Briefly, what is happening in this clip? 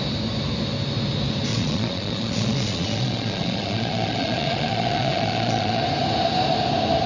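MTR electric trains running through a station: a steady rumble of wheels on rail with the whine of traction motors.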